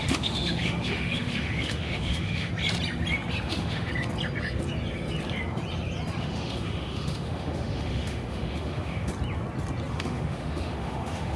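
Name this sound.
bird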